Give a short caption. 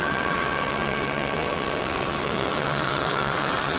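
HO scale model freight cars rolling past on the layout track: a steady rushing clatter of wheels on rail.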